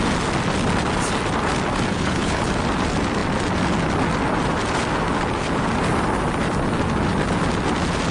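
Strong sea wind blowing across the microphone, a steady loud rush, mixed with the noise of a rough, whitecapped sea around the vessel.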